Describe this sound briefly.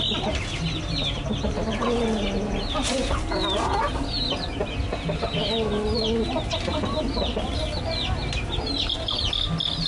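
Chickens clucking, with a few low calls standing out, over a near-constant chatter of short, high, falling chirps.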